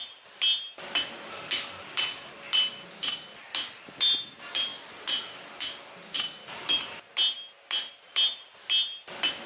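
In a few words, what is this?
hammer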